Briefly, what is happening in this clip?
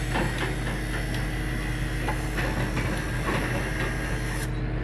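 Construction-site din.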